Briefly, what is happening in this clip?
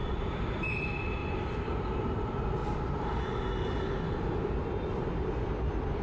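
Steady rumble and hum of an elevated metro station.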